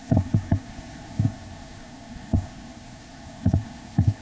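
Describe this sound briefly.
Irregular soft low thumps and knocks, about fifteen, unevenly spaced.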